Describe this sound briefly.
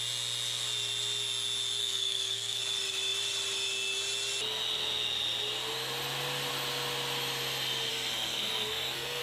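A wire cup brush on a power tool, scrubbing steel rebar clean: a steady high whine over a scraping noise.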